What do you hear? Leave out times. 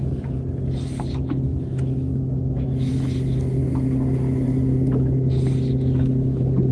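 Minn Kota electric trolling motor running with a steady hum.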